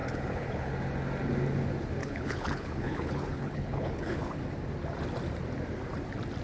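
Rippling floodwater sloshing across a road, with wind on the microphone. A low steady hum fades out about one and a half seconds in.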